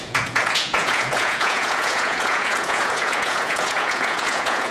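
An indoor audience clapping steadily after a speech. A few separate claps come first, and within about half a second it fills out into full, even applause.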